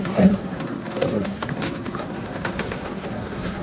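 A faint, distant voice speaking off-microphone in a room, after a brief bit of close speech at the very start, with scattered light clicks.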